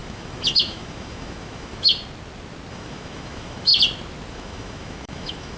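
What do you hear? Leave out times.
Finches chirping.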